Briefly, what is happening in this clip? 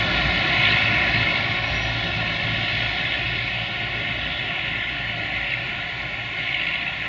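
Diesel engines of a Universal U650 tractor and a truck driving along a road.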